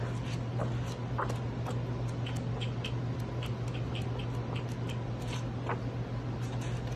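Handling of a cookbook's pages as they are flipped: scattered small ticks and clicks over a steady low hum, with a couple of sharper clicks about a second in.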